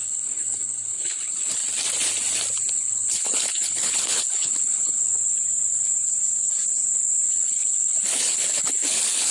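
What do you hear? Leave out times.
Steady high-pitched insect chorus, with a few brief rustles of dry leaves and twigs being moved.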